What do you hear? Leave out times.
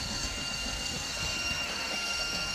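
Milwaukee FUEL brushless cordless drill running steadily in first gear, driving a homemade boat propeller that churns the water behind the boat. A steady high motor whine sits over an even low rumble, with no change in speed.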